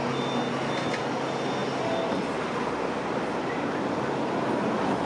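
Steady rumble and hum on board a stationary Hong Kong double-decker electric tram, with buses and cars going by on the road alongside.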